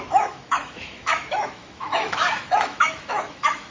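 Small French bulldogs barking excitedly in a rapid string of short, high barks, about three a second.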